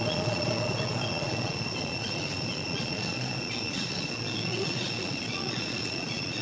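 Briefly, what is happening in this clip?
Steady high-pitched drone of insects in the forest, unbroken throughout.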